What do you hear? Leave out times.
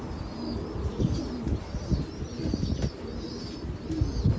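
Many pigeons cooing at once in a steady overlapping chorus.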